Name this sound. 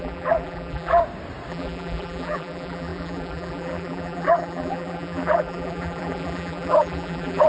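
dog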